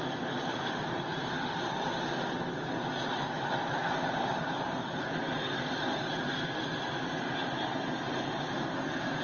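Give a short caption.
Engine of a single-engine firefighting plane running steadily on the ground, a constant loud rush with a faint high whine.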